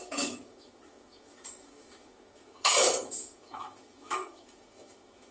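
Dry grass of a small bird's nest rustling in a few short crackles, the loudest about two and a half seconds in, as the scaly-breasted munia nestlings inside shift about.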